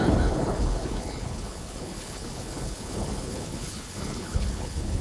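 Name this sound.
rain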